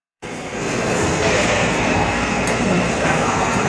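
Steady din of an indoor ice rink with faint chatter of voices in it, starting abruptly just after the beginning.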